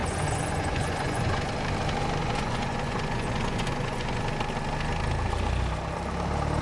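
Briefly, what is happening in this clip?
Single-engine piston airplane's engine idling with the propeller turning as the plane rolls out on the runway after landing, heard from inside the cabin.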